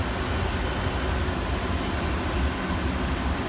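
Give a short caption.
Ship's engine-room machinery running: a loud, steady, deep drone with a constant hum over it, unchanging throughout.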